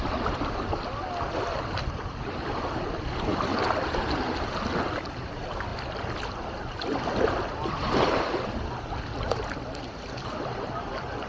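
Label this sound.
waves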